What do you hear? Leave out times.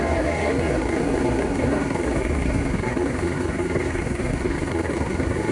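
Kawasaki Ninja RR 150 two-stroke engine at full throttle.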